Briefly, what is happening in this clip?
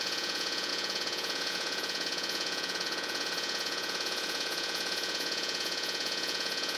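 Steady mechanical whir and clatter of a home-movie film projector running, unchanged in level and pitch.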